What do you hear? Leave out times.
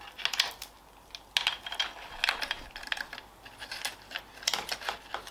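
A new bicycle chain being handled and threaded onto the bike's drivetrain: irregular metallic clicks and rattles of the links.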